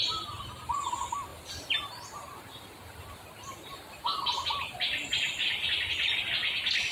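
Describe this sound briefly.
Wild birds chirping.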